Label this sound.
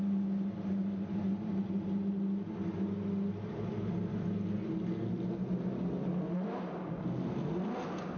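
race car engine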